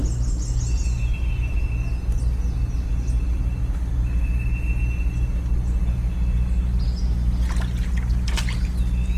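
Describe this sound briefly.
Electric trolling motor humming steadily with an even pulse.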